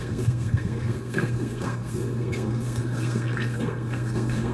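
Seven-week-old French Bulldog puppies scuffling and playing on a fleece blanket: soft rustling with scattered small clicks and clinks, over a steady low hum.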